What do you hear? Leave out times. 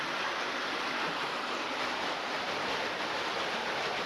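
Steady rushing of flowing river water, an even hiss without distinct events.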